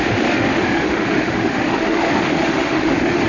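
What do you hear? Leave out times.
Small ocean waves breaking and washing up a sandy beach, a steady rush of surf.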